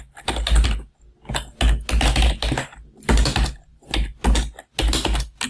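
Typing on a computer keyboard: runs of quick key clicks, each with a soft low thump, broken by short pauses.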